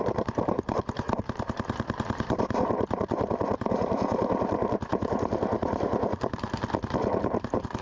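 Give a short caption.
A small engine running steadily, with a fast, even pulse that goes on without a break.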